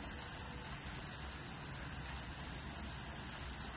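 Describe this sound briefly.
A steady chorus of night insects trilling continuously at a high pitch.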